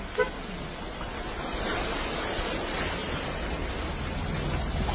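Steady rush of heavy rain and floodwater splashing as vehicles drive through a flooded road, growing louder about one and a half seconds in, with a large vehicle's engine hum coming in near the end.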